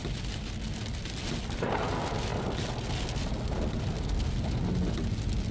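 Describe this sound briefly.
Heavy rain falling hard, with many sharp individual drop hits over a steady low rumble.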